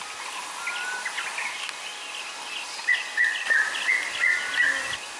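Birds calling in the bush: scattered short chirps throughout, with a run of about six louder chirping notes a little past halfway. There is a single sharp click about one and a half seconds in.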